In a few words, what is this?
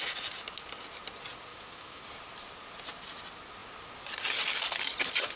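aluminium foil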